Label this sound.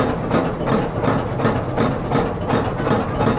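train wheels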